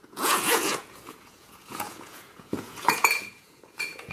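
Zipper on a camera case pulled open in one quick stroke about half a second in, followed by a few sharp, lightly ringing metallic clinks and taps as the case is handled.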